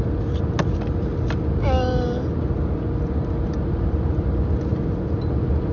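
Steady road rumble inside a moving car's cabin, with a faint steady hum. A child's voice makes two short sounds that fall in pitch, one at the very start and one about two seconds in, and there are a couple of faint clicks.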